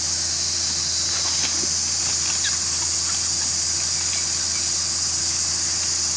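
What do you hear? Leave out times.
Steady high-pitched buzzing of an insect chorus in forest undergrowth, with a low steady hum beneath.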